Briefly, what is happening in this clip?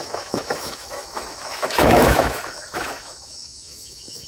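Steady high-pitched chorus of insects with a fast, even pulse.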